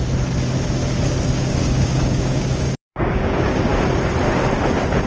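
Ankona Native flats skiff running at speed under outboard power: a steady engine tone under loud wind rush on the microphone and water hissing along the hull. The sound cuts out for a moment about three seconds in, then returns with a higher steady engine tone.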